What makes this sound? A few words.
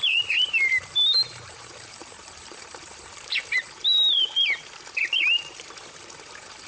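magpie-robin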